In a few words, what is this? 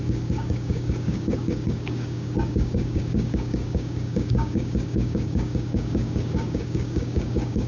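pencil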